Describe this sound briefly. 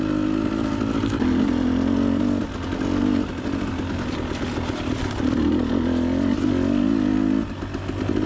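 Dual-sport motorcycle engine worked hard through deep mud.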